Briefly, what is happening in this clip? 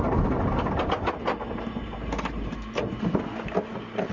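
Cessna 150's four-cylinder Continental O-200 aircraft engine running steadily.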